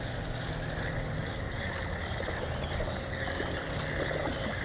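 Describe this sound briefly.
Steady low hum and hiss of the open-air background.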